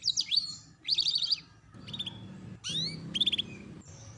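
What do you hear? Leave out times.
Domestic canary singing in the busy 'ngeriwik' chattering style. It starts with short bursts of quick chirps and fast trills with brief gaps between them.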